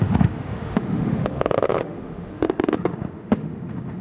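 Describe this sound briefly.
Aerial fireworks display: aerial shells bursting one after another.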